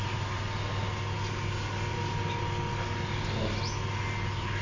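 Steady low mechanical hum that does not vary, with one short bird chirp about three and a half seconds in.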